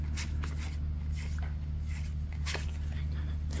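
Trading cards from a freshly opened Star Wars: Unlimited pack being handled and flicked through by hand: scattered faint, soft clicks and slides of card on card over a steady low hum.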